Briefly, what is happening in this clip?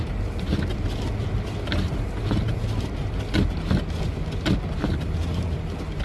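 Car driving through a blizzard, heard from inside the cabin.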